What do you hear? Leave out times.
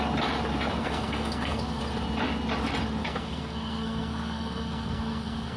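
Hitachi EX120 excavator's diesel engine running steadily.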